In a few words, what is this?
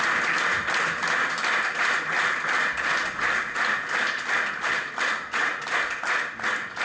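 audience applause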